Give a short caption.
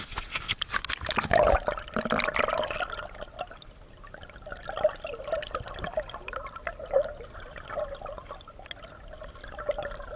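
Water gurgling and bubbling, heard with the microphone under water.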